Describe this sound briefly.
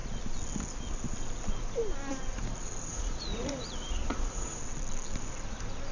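Lion cubs calling.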